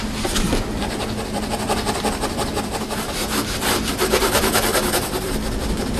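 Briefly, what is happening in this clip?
Graphite pencil sketching on paper, the lead rubbing across the page in rapid strokes.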